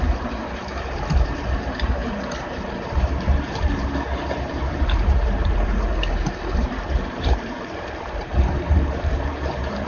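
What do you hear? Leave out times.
Close-miked eating of ramen noodles: chewing and wet slurping sounds, with a few sharp clinks of a metal fork and spoon against the bowl.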